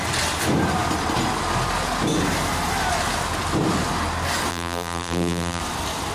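Construction-site machinery running steadily, a low engine hum with an even wash of noise, with a soft thud about every one and a half seconds.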